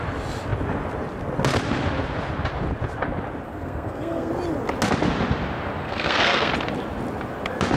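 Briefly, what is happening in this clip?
Daytime aerial firework shells going off.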